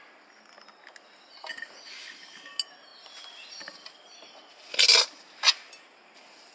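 Metal ladle scraping chopped kottu out of a metal wok onto a plate, with the soft patter of food falling and light clinks of metal on metal. Two sharper scrapes come about five seconds in.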